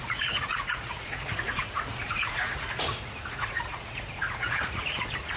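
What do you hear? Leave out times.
A house full of Cobb-500 broiler chickens, dense and continuous chirping and clucking, over a steady low hum.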